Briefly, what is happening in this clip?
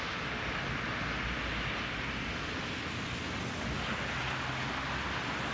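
Street traffic on a slushy, wet road.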